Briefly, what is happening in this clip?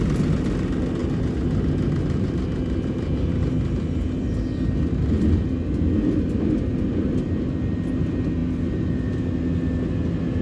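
Airbus A321 jet engines at takeoff thrust heard from inside the passenger cabin, over the rumble of the wheels on the runway.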